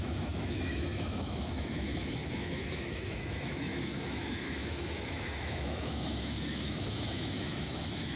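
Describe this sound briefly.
Freight train cars rolling past at close range: a steady, loud rumble and rattle of steel wheels on rail.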